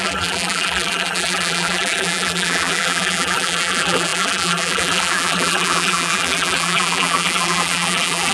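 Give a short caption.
GWR Hall class 4-6-0 steam locomotive No. 4953 running with its train through a station, with steam hissing and clicks from the wheels.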